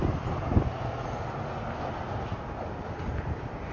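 A light breeze buffeting the microphone: a steady low rumble with nothing else standing out.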